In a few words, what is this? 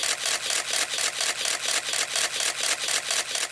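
clicking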